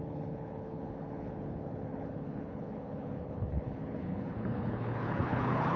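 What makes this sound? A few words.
car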